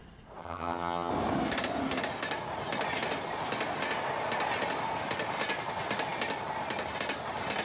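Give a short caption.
Shatabdi Express trains passing at full speed.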